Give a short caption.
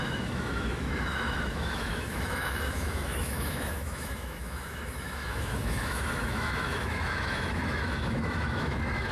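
Aurizon freight train of double-stacked container wagons rolling steadily past at speed, with a continuous steady noise of wheels running on the rails.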